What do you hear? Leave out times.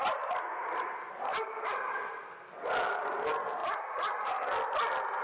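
Several dogs barking and yipping over one another, loud and nearly continuous.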